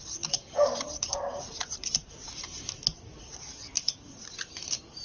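Paper trading cards being flipped through by hand: irregular crisp clicks and slaps of card stock as each card is slid off the stack. About half a second in there is a brief muffled vocal sound, and near the end there are faint short high chirps.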